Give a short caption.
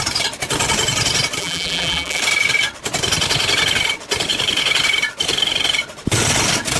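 Hand-held turning tool cutting into a large log spinning on a wood lathe: a rough, rapid chattering scrape with a high whine through it, broken by brief gaps as the tool leaves the wood.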